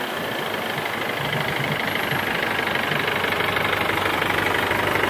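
A motor vehicle's engine running and growing gradually louder as it draws near, over a steady rushing noise.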